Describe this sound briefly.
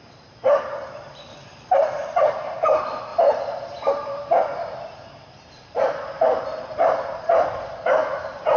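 A single hound baying while running a rabbit's scent trail.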